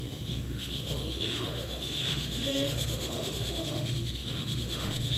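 Felt-tip sketch pen scribbling quickly back and forth on drawing paper, colouring in an area with rapid, faint strokes.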